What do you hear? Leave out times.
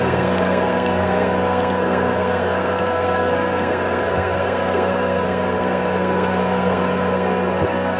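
ASUS X543UA laptop's cooling fan running hard: a steady whir with several held whining tones, the 'jet engine' sound of the broken-down laptop.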